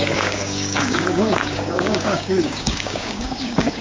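A faint, distant voice talking, with a few soft clicks mixed in.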